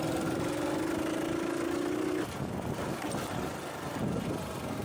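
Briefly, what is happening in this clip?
Motorcycle engine running steadily under way on a dirt track.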